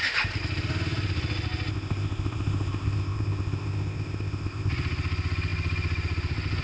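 Bajaj Dominar 250's single-cylinder engine idling steadily through its stock twin-outlet muffler: an even, rapid exhaust pulsing with no revving.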